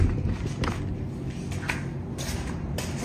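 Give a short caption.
A few light knocks and a short rustle over a steady low room hum.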